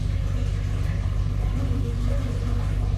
Trakai, Lithuania, listening in tube
small microphones in some ventilating tube going underground